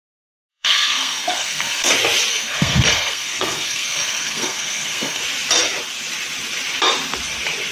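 Boiled potatoes sizzling in hot ghee in a metal kadhai, starting about a second in, while a steel ladle stirs them and knocks sharply against the pan about four times.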